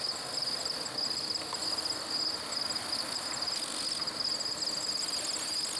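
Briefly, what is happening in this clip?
Insects trilling in a steady high-pitched chorus, over constant low background noise.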